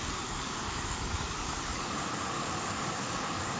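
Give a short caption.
Steady rush of floodwater pouring through and out of large corrugated culvert pipes, with uneven low rumbles underneath. The culverts are overwhelmed by the flood's flow.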